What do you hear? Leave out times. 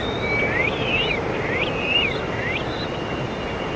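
Small birds chirping: quick notes that sweep up and down, in clusters, over a steady rushing background noise that slowly eases off.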